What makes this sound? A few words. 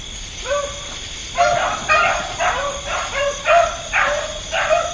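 beagle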